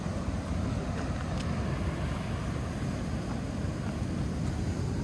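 Waterfall rushing steadily: white water pouring down rock rapids, an even roar with no let-up.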